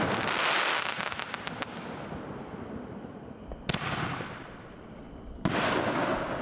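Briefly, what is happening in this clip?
Aerial fireworks bursting overhead.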